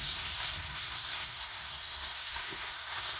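A steady, even hiss of outdoor background noise, strongest in the high range.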